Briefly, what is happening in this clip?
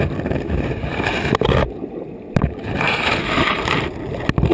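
River water gurgling and rushing around a camera held underwater, the sound muffled and rising and falling unevenly, with scattered sharp knocks and scrapes as it moves over the gravel bed.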